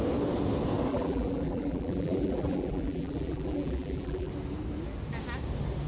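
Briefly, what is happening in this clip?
Firefighting helicopter flying low past.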